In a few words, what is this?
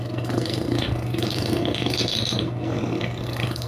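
mouth noise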